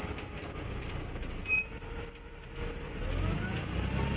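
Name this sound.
bus engine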